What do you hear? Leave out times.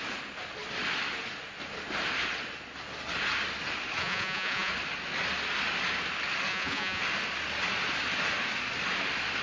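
A multihead weigher feeding a vertical form-fill-seal bagging machine runs while packing frozen snack food. It makes a loud, steady mechanical din.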